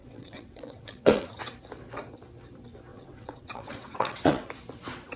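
A person chewing food, with a few short, louder mouth sounds about a second in and twice near the end.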